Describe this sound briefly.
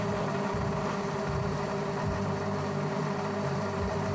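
Metal lathe running steadily, a constant motor and gear hum with a held whine, while a hand file is held against the spinning mild-steel part.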